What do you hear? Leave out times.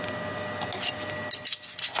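Light metallic clicks and clinks as a 4 mm end mill is fitted into a CNC router spindle's collet and the collet nut is handled. There are a few single taps.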